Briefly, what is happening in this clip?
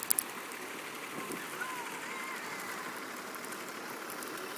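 City traffic on a snow-covered street.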